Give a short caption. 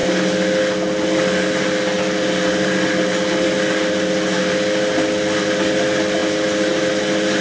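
Eudora Goldkind EU 340 front-loading washing machine running a rinse cycle: a steady motor hum with a held tone while the drum tumbles the wet laundry through the water.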